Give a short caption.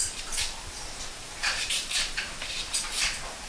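Kitchen knife peeling the skin off green bananas.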